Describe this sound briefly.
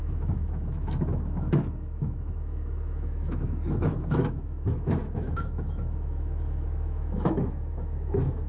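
A truck engine idling steadily, with irregular metallic clanks and rattles of chains and hooks being handled on the tow truck's rigging.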